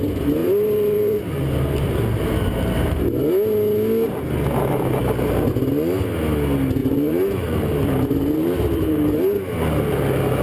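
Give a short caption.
Arctic Cat snowmobile engine revving up and down over and over while riding.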